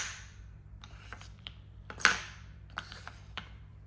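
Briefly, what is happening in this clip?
Solid linden-wood balls dropped one at a time from a wooden spoon into wooden cups.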